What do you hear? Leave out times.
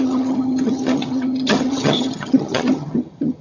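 Epson ink-tank printer making a colour copy: a steady motor hum with regular clicking from the paper feed and print-head carriage.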